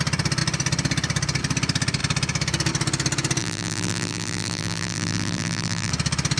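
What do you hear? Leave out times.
Engine of a motorized outrigger boat (bangka) running steadily at cruising speed with a fast, even chugging beat, over a hiss of wind and water.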